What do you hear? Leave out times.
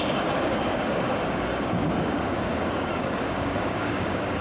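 Jet engines of a Boeing 747-400 freighter running as it taxis: a steady rushing noise that slowly fades.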